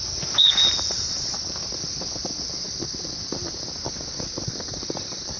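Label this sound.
insects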